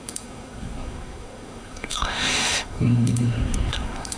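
A few single, sharp clicks of a computer mouse, spaced out, as menus and a settings dialog are opened.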